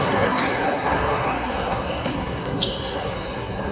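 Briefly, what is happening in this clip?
Badminton rackets hitting a shuttlecock in a doubles rally: sharp, irregular smacks that echo in a large hall, over indistinct chatter from players around the courts.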